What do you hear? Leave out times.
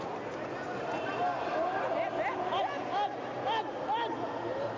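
Players' voices shouting and calling to one another across an outdoor field hockey pitch, with a few sharp clacks of stick on ball.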